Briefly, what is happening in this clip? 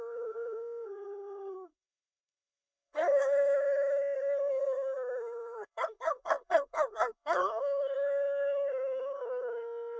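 A dog howling: three long howls, each sliding slowly down in pitch.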